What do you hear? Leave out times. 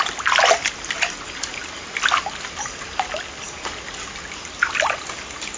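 Small water splashes and trickles.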